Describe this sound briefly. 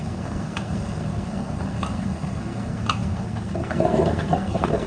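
Moccamaster drip coffee maker brewing, faint: irregular drips and ticks.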